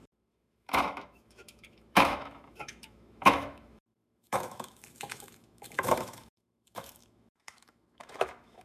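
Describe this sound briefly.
Food packaging crinkling and plastic food containers being handled, set down and their lids pressed shut: a string of separate rustles and clacks.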